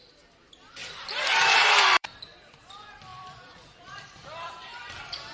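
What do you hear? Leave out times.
Basketball game sounds in a gymnasium: a ball bouncing on the hardwood while players and spectators call out.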